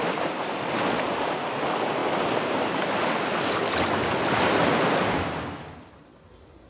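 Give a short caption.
Sea waves washing onto a shore, a steady rush that swells and ebbs, with some wind.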